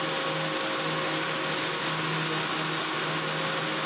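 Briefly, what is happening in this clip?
Yarn winding machines running in a textile mill: a loud, steady mechanical drone and hiss, with a constant low hum and a fainter steady tone above it.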